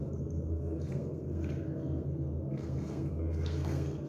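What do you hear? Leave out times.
Wet squelching of raw marinated chicken pieces and vegetables being stirred with a silicone spatula in a plastic bowl, with scattered short clicks and taps of the spatula against the bowl. A steady low hum runs underneath.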